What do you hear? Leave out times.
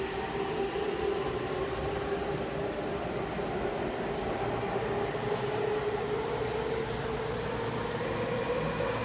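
Electric commuter train pulling out of the station, its motor whine slowly rising in pitch as it gathers speed, over the rumble of wheels on the rails.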